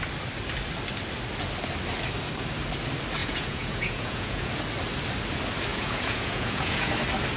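Steady rain falling, with scattered louder drops ticking now and then.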